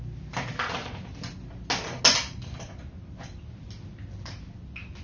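Handling noises at a whiteboard: two short rustling scuffs about one and two seconds in, the second the louder, then a few faint ticks.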